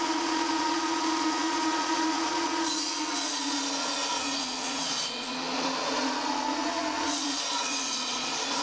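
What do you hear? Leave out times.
Schwarzbau TS250A 2500-watt table saw running at a steady pitch with no load.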